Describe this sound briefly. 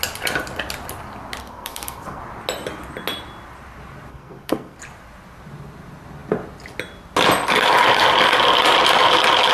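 Scattered light clicks and knocks.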